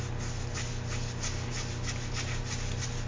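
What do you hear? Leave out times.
Topps Star Wars trading cards being flipped and slid through by hand: a quick run of faint card-on-card flicks and rubs, over a steady low hum.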